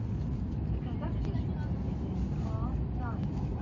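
Steady low rumble of a Hokkaido Shinkansen train running at speed, heard from inside the passenger car.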